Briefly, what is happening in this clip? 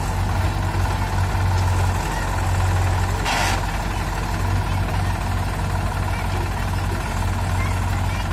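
Diesel engines of a Hitachi excavator and a Sonalika DI 47 RX tractor running while the excavator loads soil into the tractor's trolley.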